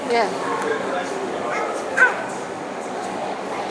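Indistinct voices and murmur in a large hall, with one short high-pitched voice sound, a yelp or squeal, about two seconds in.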